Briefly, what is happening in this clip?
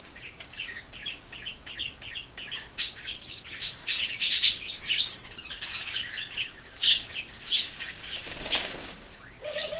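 Birds chirping in short, irregular bursts.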